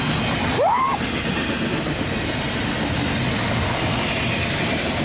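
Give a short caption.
CSX Q138 intermodal and autorack freight train rolling past: a steady rush of steel wheels on rail with clickety-clack from the passing cars.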